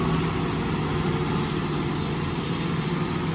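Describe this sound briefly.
Diesel engines of heavily loaded lorries labouring as they climb steep hairpin bends, the engine note rising and falling.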